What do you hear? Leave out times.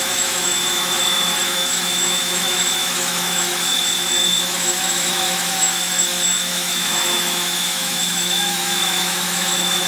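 Micro electric RC helicopter, a 1/35 scale Black Hawk model running on XK K110 flight parts, hovering with a steady high motor whine and rotor whir.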